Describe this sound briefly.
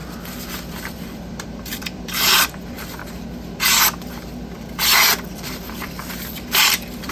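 Daily Carry Co. Magblade folding knife with a thick tanto blade slicing through printer paper.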